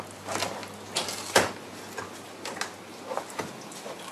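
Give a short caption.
Shiba Inu gnawing on a large rawhide chew bone: an irregular run of sharp clicks and crunches from its teeth working the hard chew.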